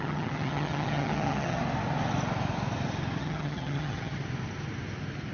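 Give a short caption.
A car driving past on the road.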